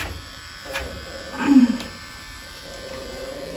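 Cordless electric pet clippers running with a steady buzz as they shave the fur off a golden retriever's foreleg. Just under two seconds in, a short, louder low sound stands out over the buzz.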